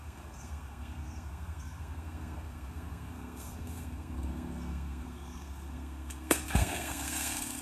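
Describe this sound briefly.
North American beaver slapping its tail on the water as it dives.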